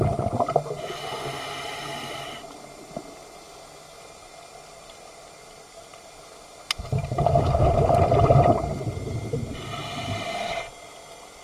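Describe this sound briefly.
Scuba diver breathing underwater through a regulator: short hissing inhalations alternating with bubbling exhalations.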